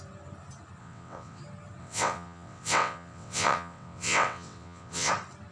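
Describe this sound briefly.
A kitchen knife slicing an onion on a wooden cutting board.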